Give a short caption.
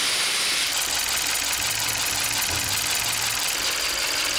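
Hyundai YF Sonata four-cylinder engine idling roughly, with an uneven low pulsing: a severe misfire, which the mechanic traces to cylinder 3.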